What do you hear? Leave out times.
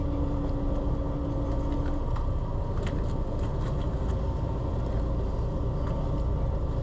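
Fishing boat underway: a steady low rumble of its engine with wind and water rushing past.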